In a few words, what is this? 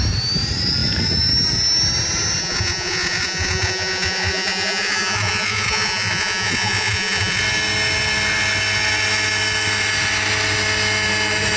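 RC helicopter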